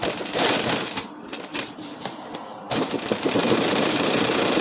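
Domestic sewing machine stitching a free-motion spiral fill stitch in embroidery: a few short, uneven spurts of rapid needle strokes, then running steadily from about three seconds in.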